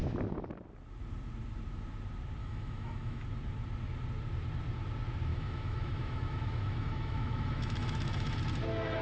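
A moment of loud passing-train noise cuts off about a second in, giving way to the steady low rumble of an approaching diesel freight train. About nine seconds in, the lead locomotive's air horn starts sounding a chord of several notes and holds it.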